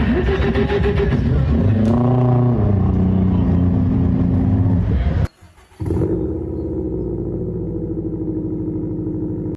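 A man imitating a Subaru WRX STI with his mouth through a stage PA, revving the imitated engine up and back down. After a short break, a real Subaru WRX STI's turbocharged flat-four idles steadily through its quad-tip exhaust.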